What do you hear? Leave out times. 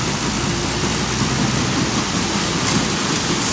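Steady din of a stone crusher plant and the diesel engine of a JCB 530-70 telehandler at work.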